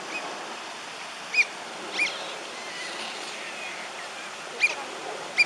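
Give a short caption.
Asian small-clawed otters giving short, high-pitched chirps, about half a dozen at irregular intervals, over a steady background hiss.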